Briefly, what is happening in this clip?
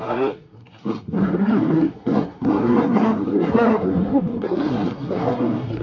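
Lion roaring.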